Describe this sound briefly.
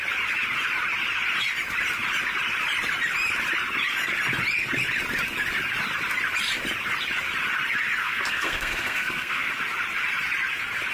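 A large flock of young broiler chickens, about 24 days old, peeping and cheeping all at once: a steady chorus of many overlapping high calls.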